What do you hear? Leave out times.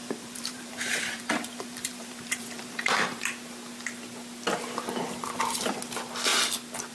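A person chewing a sandwich close to the microphone, faint bites and chewing with scattered clicks and rustles, over a faint steady hum.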